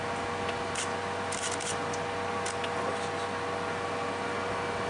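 Steady machinery hum with rushing air, holding several fixed tones, with a few light clicks about one to two seconds in.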